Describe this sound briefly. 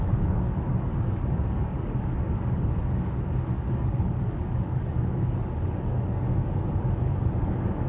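Steady road and engine noise of a car cruising on a highway, heard from inside the cabin through a dashcam microphone.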